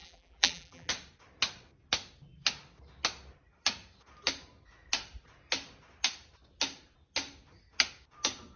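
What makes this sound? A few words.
ticking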